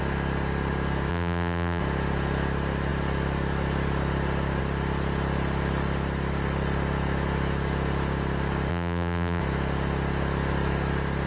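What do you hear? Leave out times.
Large circular-blade table saw ripping santol wood into boards.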